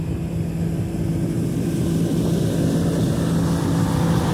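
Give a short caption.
A fishing boat's motor running at a steady pitch as the boat cruises, with wind and water rushing past.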